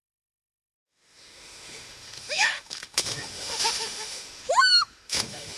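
Silence, then about a second in, water splashing as people jump off a rock ledge into a lake, with voices shouting and a rising whoop near the end.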